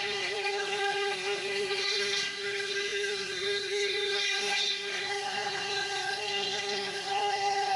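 1325 CNC router spindle running at high speed with a steady, high-pitched whine while its bit cuts into a metal puff panel door. Two short bursts of harsher cutting noise come about 2 and 4.3 seconds in, and a lower hum joins about halfway through.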